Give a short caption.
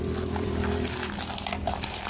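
Bubble wrap and plastic packaging crinkling and crackling in irregular bursts as hands unwrap a parcel.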